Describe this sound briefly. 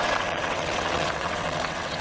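Crop-spraying helicopter flying low over the field, its rotor and engine sound steady.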